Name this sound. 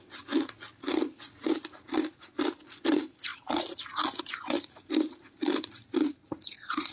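ice chewing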